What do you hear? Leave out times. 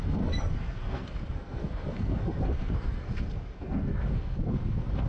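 Gusting wind buffeting the microphone, with choppy sea water against a small boat.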